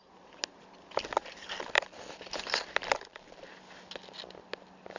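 Irregular crunching and clicking, with a faint steady hum underneath: handling noise as the camera is moved and rubs against clothing.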